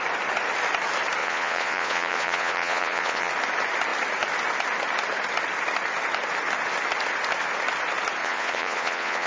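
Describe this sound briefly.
Concert audience applauding, a steady, dense clapping.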